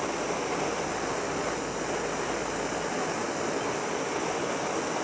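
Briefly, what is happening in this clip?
Handheld MAP-gas torch burning with a steady hiss as its flame heats the blades of pruning shears, sterilizing them against plant viruses.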